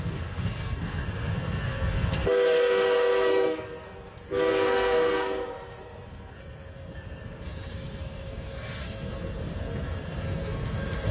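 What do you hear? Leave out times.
Diesel freight locomotive's air horn sounding five blasts for a grade crossing, the fourth the longest and loudest.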